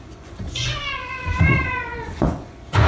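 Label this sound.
cat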